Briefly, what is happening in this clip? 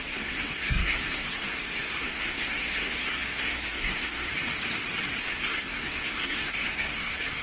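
Steady rain falling on a wet tiled patio.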